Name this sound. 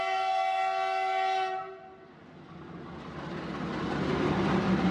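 train horn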